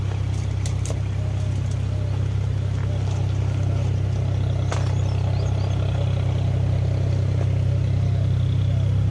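A steady low hum, with a few faint clicks about half a second in and again near the middle.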